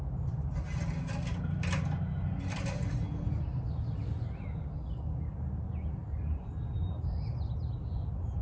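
Engine oil dipstick being wiped with a cloth rag and slid in and out of its tube to check the oil level: a few brief rustling scrapes in the first three seconds, over a steady low hum.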